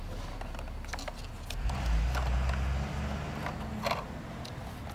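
Plastic toy fire engine being handled and turned over, with scattered clicks and knocks of plastic, and a low rumble from about two to three seconds in.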